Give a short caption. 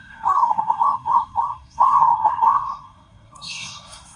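Several zebra doves (perkutut), local and crossbred birds, answering each other in turn.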